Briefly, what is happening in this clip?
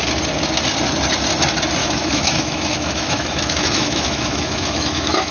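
John Deere 3028EN's three-cylinder diesel engine running steadily under load, driving an RT6012 rotavator that churns through dry soil.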